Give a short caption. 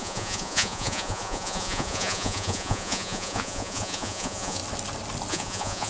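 Hot apricot-wood charcoal crackling with scattered irregular pops and clicks under freshly laid skewers of shashlik on high heat.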